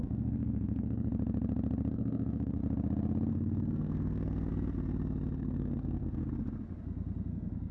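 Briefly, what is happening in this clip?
Triumph Scrambler 1200 XC's 1200 cc parallel-twin engine running under the rider in city traffic. Its pitch climbs and drops several times as it accelerates, changes gear and slows.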